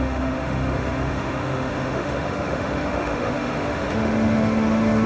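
Steady rushing roar of a charcoal forge fire burning hard.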